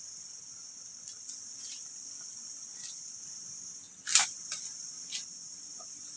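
Steady high-pitched drone of insects in the forest, with scattered sharp snaps and crackles of twigs and dry leaves as someone moves through the undergrowth; the loudest snap comes about four seconds in.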